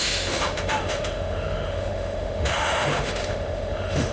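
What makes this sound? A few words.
engine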